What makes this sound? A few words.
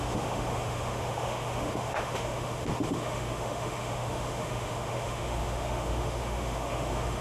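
washing machine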